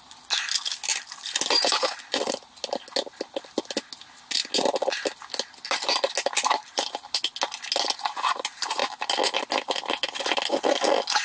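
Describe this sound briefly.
Plastic card and plastic trim tools prying at the seam of a VW Golf Mk6 auto-dimming rear-view mirror's plastic housing to unclip it: irregular plastic clicks, snaps and scraping.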